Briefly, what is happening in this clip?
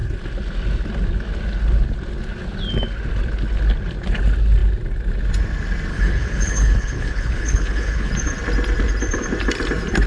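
Mountain bike ridden along a dirt singletrack: tyres on packed dirt and a low rumble of air buffeting the camera microphone, with scattered clicks and knocks as the bike rattles over bumps.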